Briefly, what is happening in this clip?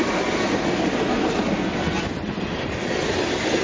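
A BNSF freight locomotive's air horn sounding for a grade crossing.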